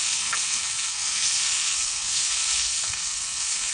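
Meat and fried potatoes sizzling steadily in hot fat in a sadzh (saj) pan over a campfire.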